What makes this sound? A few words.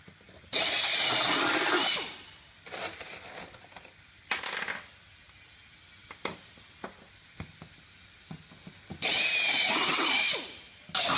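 drill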